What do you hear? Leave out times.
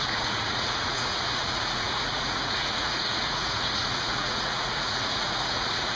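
Steady hiss of even background noise with no distinct events, close to the sound of rain.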